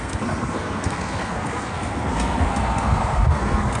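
Bicycle riding along a paved path: low rumble of the tyres with a repeated clicking knock from the bike, and one louder thump about three and a half seconds in.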